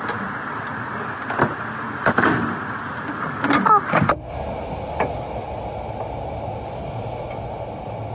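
Steady warehouse background noise with a few sharp knocks and clatters close to the microphone, as the cart and things on it are handled, and some short squeaks just before the background drops abruptly to a lower, quieter hum about four seconds in.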